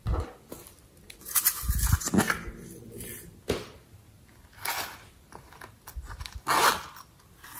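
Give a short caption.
Hands handling small toys and clay close to the microphone: irregular crackling, snapping and tearing noises, in clusters with short quiet gaps.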